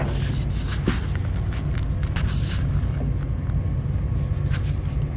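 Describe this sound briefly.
Steady low engine hum, with scattered short scrapes and clicks of a fillet knife working on a cutting board as cod fillets are trimmed.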